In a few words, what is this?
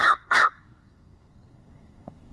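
turkey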